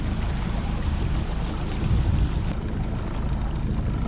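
Small fishing boat under way on a creek: a steady low motor-and-water rumble with no change in pace, under a constant high-pitched drone of insects.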